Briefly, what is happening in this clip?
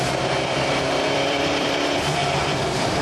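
Turbocharged Volvo 360 race car's engine running hard under load, heard from inside the stripped cabin.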